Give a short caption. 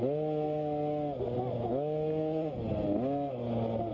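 KTM 50 two-stroke minibike engine under race riding, its pitch rising and falling over and over as the throttle is worked on and off, with short drops between bursts of revs.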